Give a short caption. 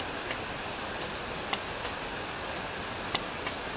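Sperm whale echolocation clicks recorded on a deep-water hydrophone.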